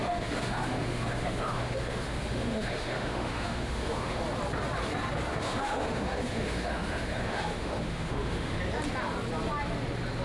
太平市場, Taichung City - Public retail market
Walking in the Public retail market, vendors peddling, Binaural recordings, Sony PCM D100+ Soundman OKM II